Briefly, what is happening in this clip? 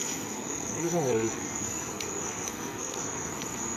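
Insects in the grass trilling: a steady, high-pitched chirring with a rapid, even pulse.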